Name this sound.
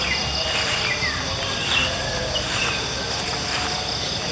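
birds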